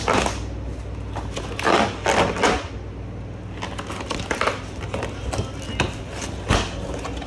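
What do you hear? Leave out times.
Plastic sheet-protector pages of a ring binder being turned one after another, each turn a short rustling swish, about eight in all.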